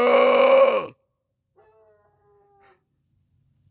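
A loud, drawn-out cry about a second and a half long, gliding up at its start and then held steady, followed about a second later by a fainter, higher, steady whine.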